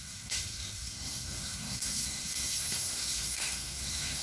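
Clams topped with scallion oil sizzling on a charcoal grill, a steady crackling hiss. A few sharp clicks break through it.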